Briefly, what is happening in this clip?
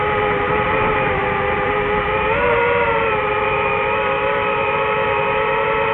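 DJI FPV drone's motors and propellers whining steadily, several tones at once.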